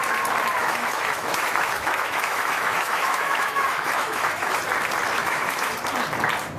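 A crowd applauding, many hands clapping steadily, which stops just before the end.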